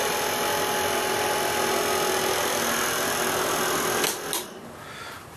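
A fan runs with a steady whirring hum. Two sharp clicks come near the end, and after them it drops to a faint hiss.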